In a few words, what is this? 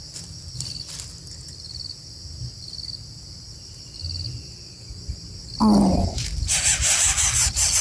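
insect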